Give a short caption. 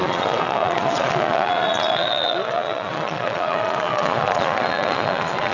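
Hubbub of a large hall during volleyball play: many overlapping voices, volleyballs bouncing and being hit, and brief high squeaks of sneakers on the court now and then.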